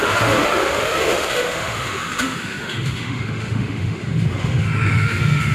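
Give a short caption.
Busy road traffic: cars and motorcycles passing close by at low speed, engines running. The sound swells as each vehicle goes past.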